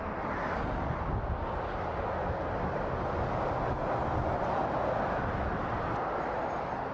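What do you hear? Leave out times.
Steady motorway traffic, with heavy lorries and cars passing. The tyre noise swells and fades as vehicles go by, over the low hum of the lorries' diesel engines.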